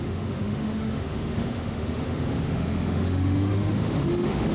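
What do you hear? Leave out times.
Interior sound of an Alexander Dennis Enviro400H hybrid bus under way.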